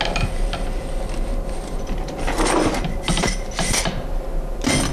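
Unfinished steel scissor halves clinking against one another and against the metal rods they are strung on as they are handled: a run of irregular light metallic clicks and clacks, the sharpest one near the end.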